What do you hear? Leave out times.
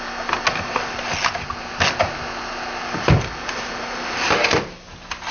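Scattered metallic clicks of a socket wrench tightening the bar nuts on an Echo CS-330T chainsaw.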